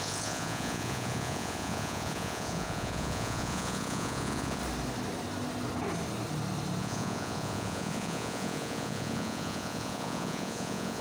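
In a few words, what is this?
car polisher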